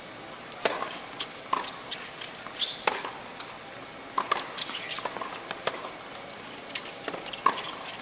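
Tennis rally on a hard court: a string of sharp pops of the ball off the racquet strings and bouncing on the court, starting about half a second in.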